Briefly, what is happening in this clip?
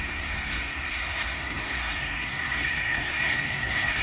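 KAKA G400 drum coffee roaster running early in the roast: the stainless-steel drum turning with green coffee beans tumbling and rattling inside, over a steady hiss and a steady high whine.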